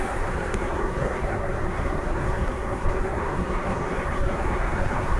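Wind rumble on the microphone and tyre noise from an electric bike riding along a city street, with a steady whine from its electric motor underneath.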